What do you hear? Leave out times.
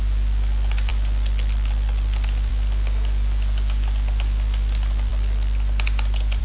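Typing on a computer keyboard in two bursts of quick keystrokes.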